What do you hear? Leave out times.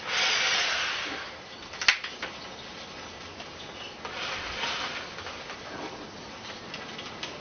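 Metal clicks and clinks as a hole saw is fitted into an electric drill.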